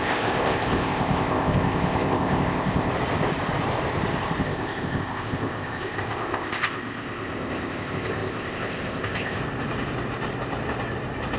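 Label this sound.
train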